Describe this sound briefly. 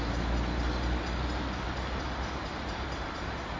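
Diesel locomotive approaching on the main line, a steady low engine rumble.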